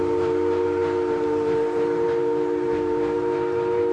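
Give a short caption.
Steam locomotive whistle held in one long, steady chord of several notes, over the low rumble of the moving train.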